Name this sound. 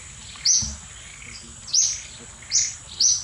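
bird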